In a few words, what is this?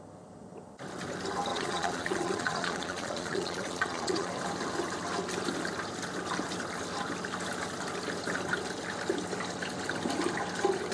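running water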